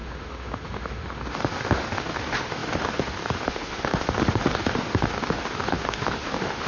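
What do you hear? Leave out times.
Heavy rain falling steadily.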